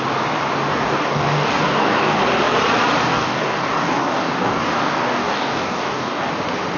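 Road traffic noise: a steady rush that swells and fades about two and a half seconds in, as of a vehicle going past, with a sharp click near the end.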